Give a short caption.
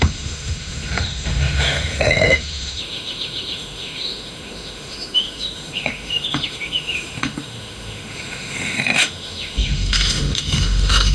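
Knife and metal cake server clinking and scraping against ceramic plates as a slice of cheesecake is cut and served.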